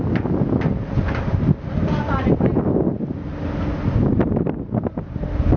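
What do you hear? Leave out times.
Wind buffeting the microphone on the open deck of a moving ferry, gusting unevenly, with the low running of the ship beneath it.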